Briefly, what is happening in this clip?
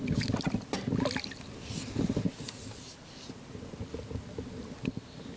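Water splashing and sloshing as a hooked fish is played at the surface and a landing net goes into the water, with sharp knocks and rustling from handling the rod and net in a small boat.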